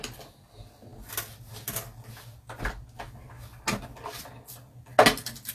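Die-cutting machine passing a die and cardstock through, with a string of irregular clicks and knocks; the loudest knock comes near the end.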